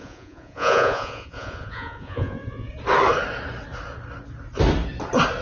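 A man breathing hard through an ab exercise: about five sharp, gasping exhales, the loudest a little past the middle. A brief low thump comes just after the start.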